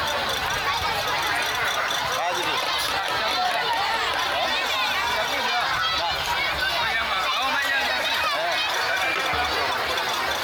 Mapinduzi Rd, Zanzibar, Tanzania - Zanzibar Funfair
Zanzibar Funfair. Roasted squid and lemonade are the dominant snacks.
Zanzibar زنجبار, Tanzania, 7 June